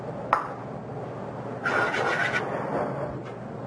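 Diced vegetables sautéing in olive oil in a steel pan, a steady sizzle. There is a sharp click about half a second in and a brief squeaky scrape around two seconds in.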